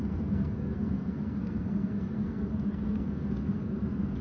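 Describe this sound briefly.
Steady cabin noise of a Boeing 787-9 taxiing: a constant low hum and rumble from the engines at low thrust and the airflow in the cabin.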